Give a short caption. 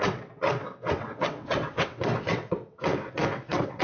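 Kitchen knife chopping fresh dill finely on a cutting board.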